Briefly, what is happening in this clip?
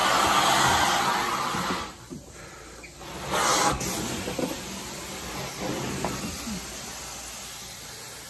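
Carpet-cleaning extraction wand and hose hissing under strong vacuum suction.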